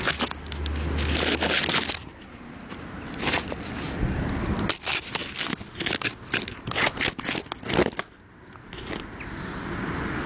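Scraping and knocking of work on driveway kerbstones and their bedding, with a quick run of sharp knocks in the middle. A steady rushing noise takes over for the last few seconds.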